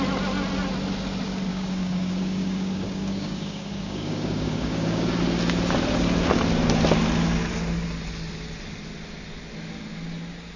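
Small kei light truck engine pulling away, a steady engine note that dips slightly in pitch partway through. About two thirds of the way in it starts to fade as the truck drives off into the distance.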